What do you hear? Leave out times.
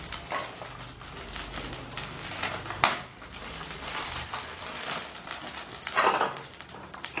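Fresh yakisoba noodles being pulled apart by hand on a china plate: soft rustling of the noodles and irregular clinks and knocks of the plate.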